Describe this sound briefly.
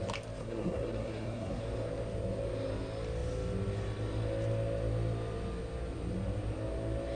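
A vehicle engine running steadily, its pitch rising and falling slightly as it revs.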